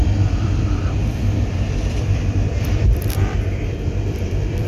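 A steady low rumble, with one short thump about three seconds in.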